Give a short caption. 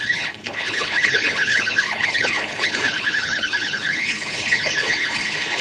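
Fishing reel being cranked to bring in a hooked bass on a bent rod.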